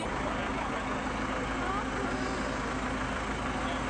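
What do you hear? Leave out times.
A large vehicle's engine idling close by, a steady low hum, under the indistinct chatter of a walking crowd.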